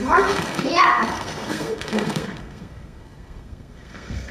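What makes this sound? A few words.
child voice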